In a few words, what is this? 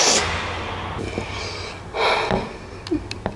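breathing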